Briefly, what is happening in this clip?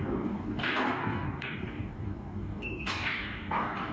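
A snooker shot.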